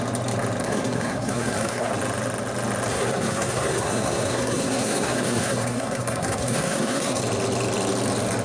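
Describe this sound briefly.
Benchtop drill press motor running steadily, spinning a dowel wrapped in terry cloth that polishes the CA finish in the crotch of a wooden slingshot fork.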